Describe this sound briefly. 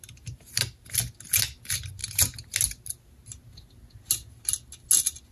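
Light metallic clicks and taps in short clusters with pauses between: small screws and the aluminium engine side cover being handled as the cover's screws are taken out by hand.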